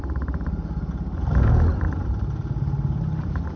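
Small boat's outboard motor running steadily. About one and a half seconds in there is a brief, louder rush of noise.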